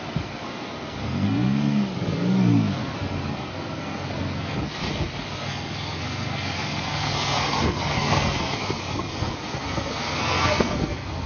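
A 4x4 camper van's engine revving twice, each time rising and falling in pitch, then running steadily, with wind rushing on the microphone.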